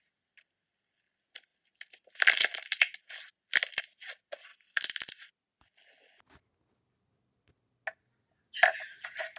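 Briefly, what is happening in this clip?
Butter slime being pressed and spread by fingers: bursts of sticky crackling and squishing, in several clusters with short quiet gaps between.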